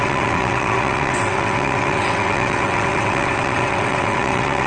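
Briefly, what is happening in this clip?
Volvo FM 370 refuse truck's diesel engine idling steadily.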